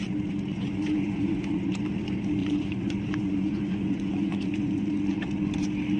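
Hands squishing chicken pieces through a thick yogurt-and-spice marinade in a steel bowl, giving soft wet clicks, over a steady low motor-like hum that cuts off suddenly near the end.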